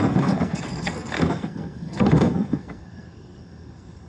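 Rustling and scraping noises for about three seconds, loudest a little past two seconds in, then a steady low background hum.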